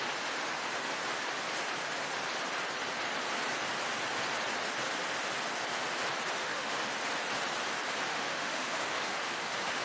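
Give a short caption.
Steady rain falling, a dense even hiss that never lets up.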